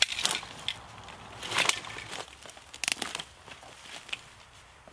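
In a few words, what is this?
twigs snapping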